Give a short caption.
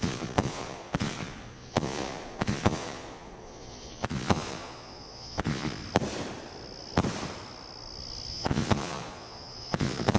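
Multi-shot consumer fireworks cake firing shot after shot.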